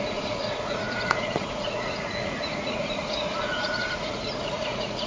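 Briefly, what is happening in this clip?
Marsh birds chirping and calling throughout, over a steady low hum, with a few sharp clicks.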